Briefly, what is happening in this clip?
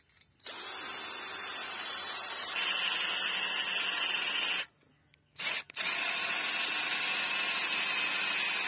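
Electric drill boring a hole through a steel flat bar with a twist bit, running steadily.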